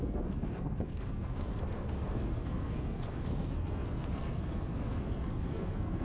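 Steady rumble of wind buffeting the microphone of a camera worn by a downhill skier, with the hiss of skis sliding on soft snow underneath.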